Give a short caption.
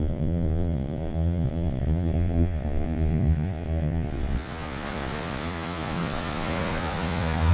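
Water rushing steadily down the entry of a stainless steel speed slide, with wind buffeting the microphone.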